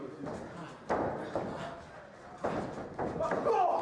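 Two sudden loud thuds of wrestlers' impacts in a wrestling ring, about a second and a half apart.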